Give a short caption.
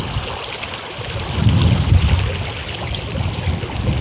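River water flowing and rippling around wading anglers, a steady watery hiss.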